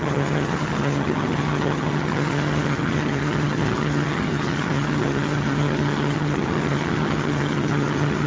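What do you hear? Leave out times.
Diesel multiple unit running along the line, heard from an open carriage window: a steady engine drone mixed with the rumble of wheels on the rails.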